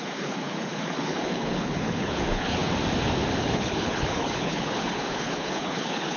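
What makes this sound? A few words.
surf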